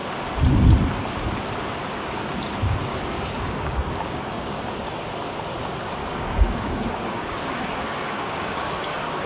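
Heavy rain falling steadily, a constant even hiss, with a brief low thud about half a second in.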